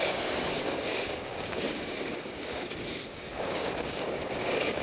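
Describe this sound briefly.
A snowboard sliding and carving over snow, with wind rushing across the camera microphone.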